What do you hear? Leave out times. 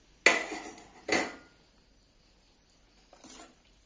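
Metal spoon stirring thick broken-wheat porridge, scraping and knocking against the steel pot.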